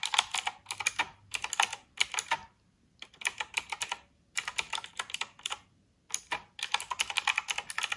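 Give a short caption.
Fast typing on a typewriter-style mechanical keyboard with round retro keycaps.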